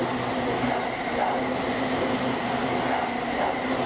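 Orange-striped JR Chuo Line E233-series electric train running along the adjacent platform track: steady running noise of wheels on rail and motors, with a steady whine underneath.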